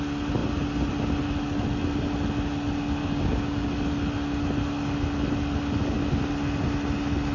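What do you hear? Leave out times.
Tow boat's engine running steadily at speed, a constant drone with a rush of noise underneath.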